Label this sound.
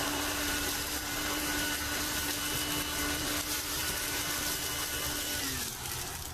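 vacuum cleaner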